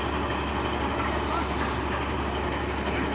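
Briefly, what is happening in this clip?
Mobile crane's diesel engine running steadily, a constant low hum under an even mechanical noise.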